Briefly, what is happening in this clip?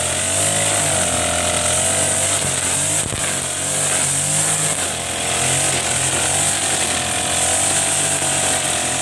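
Backpack brush cutter with an Ogawa GX35-type four-stroke engine running under throttle while its nylon line cuts tall grass. The engine speed rises and falls.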